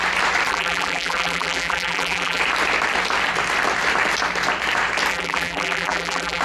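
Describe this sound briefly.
Audience applauding.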